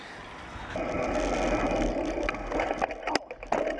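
Bicycle riding noise picked up by a bike-mounted camera: a crackly rush of tyres rolling over rough pavement that grows louder about a second in, then a few sharp knocks and rattles near the end.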